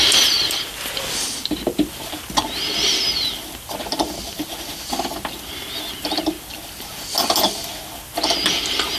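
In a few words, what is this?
tap wrench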